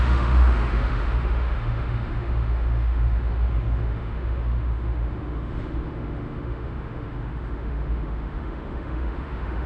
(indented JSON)
{
  "title": "haan, bahnhofstrasse, verkehr, nachmittags",
  "description": "nachmittäglicher strassenverkehr auf der bahnhofstrasse\nproject: social ambiences/ listen to the people - in & outdoor nearfield recordings",
  "latitude": "51.19",
  "longitude": "7.00",
  "altitude": "147",
  "timezone": "GMT+1"
}